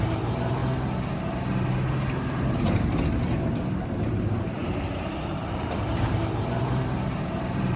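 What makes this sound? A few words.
truck engine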